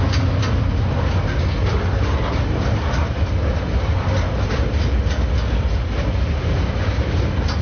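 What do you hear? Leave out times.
TasRail TR-class diesel locomotives hauling a container train past.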